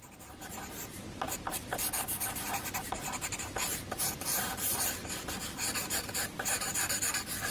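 Pencil sketching on paper: a continuous run of light, scratchy strokes, with a few sharper ticks standing out between about one and three seconds in.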